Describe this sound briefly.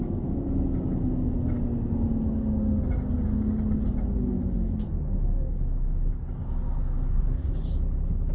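Alexander Dennis Trident double-decker bus with a ZF automatic gearbox, heard from on board.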